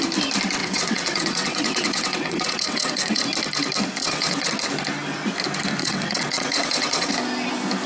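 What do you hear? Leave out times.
A rabbit licking the metal ball-valve spout of a cage water bottle, a rapid run of fine clicks.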